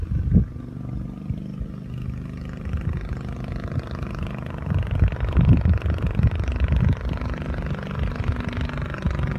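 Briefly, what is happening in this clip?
Engine of a homemade six-wheeled 6x6 vehicle running steadily and growing louder as the vehicle comes closer.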